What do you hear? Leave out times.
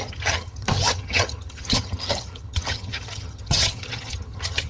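Hand potato masher working through boiled sweet potatoes and carrots in a stainless steel bowl.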